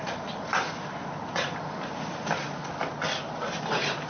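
Boston terrier making short, sharp noises roughly once a second, the loudest about three-quarters of a second in.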